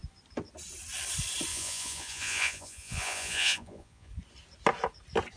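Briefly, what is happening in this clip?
Aerosol can spraying through its thin straw nozzle onto a scooter carburetor.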